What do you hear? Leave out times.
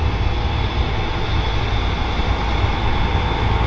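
Diesel-electric Stadler Citylink tram-train approaching and drawing past, its engine running with a steady high whine over a low rumble, getting louder as it nears.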